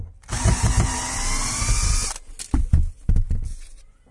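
Hitachi cordless drill-driver backing the screw out of a metal plasterboard ceiling hanger in a timber beam: a short blip, then the motor runs for about two seconds. A few knocks and clicks follow as the metal hanger is worked free of its ceiling rail.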